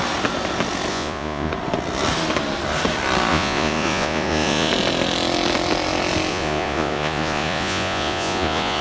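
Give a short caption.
Many fireworks and firecrackers bursting at once, a dense, continuous crackle and popping.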